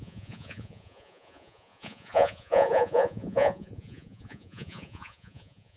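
Muddy water sloshing as hands sort fish in a basin, then a burst of four or five short, loud animal cries between about one and a half and three and a half seconds in.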